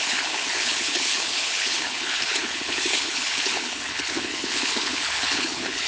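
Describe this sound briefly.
Cubes of mankochu (giant taro root) sizzling in hot mustard oil in an iron karahi, a steady loud hiss just after they go into the pan.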